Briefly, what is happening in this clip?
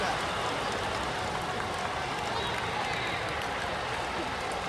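Large stadium crowd: a steady din of many overlapping voices from the packed stands.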